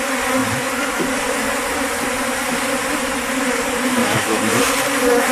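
Honey bees buzzing in a steady hum as a mass of them swarms onto a gloved hand, drawn to their caged queen.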